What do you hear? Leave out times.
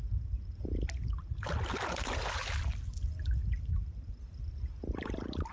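A hooked croaker splashing and thrashing at the water's surface as it is reeled in to the bank, in two bouts.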